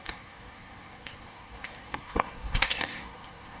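Scattered computer keyboard key clicks: a few single presses spaced about a second apart, then a quick run of several clicks near three seconds in, over faint room hiss.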